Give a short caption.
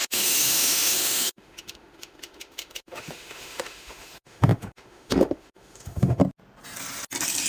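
Water running from a kitchen tap into a sink in several spells.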